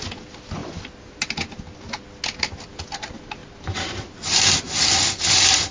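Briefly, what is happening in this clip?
Saw chain running by hand around a steel chainsaw bar and over its drive sprocket.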